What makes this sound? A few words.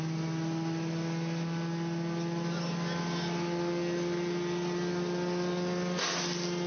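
wood chipper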